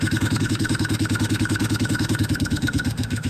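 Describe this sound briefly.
Yamaha V-Star 1100's air-cooled V-twin engine running at idle just after starting.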